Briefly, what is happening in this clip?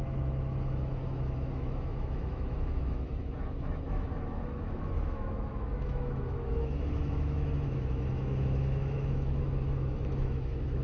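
Dennis Trident 2 double-decker bus on the move, its diesel engine and drivetrain heard from the upper deck. The engine note steps up and down a few times, with a few rattles from the bodywork.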